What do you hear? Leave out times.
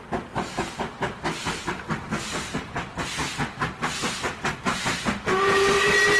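LMS Stanier 8F 2-8-0 steam locomotive working hard on approach, its exhaust beats growing louder and quicker.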